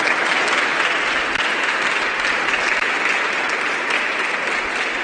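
A group of people clapping: steady, even applause that greets an arriving guest.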